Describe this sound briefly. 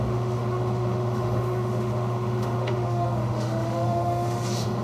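Electric pottery wheel running with a steady motor hum and whine.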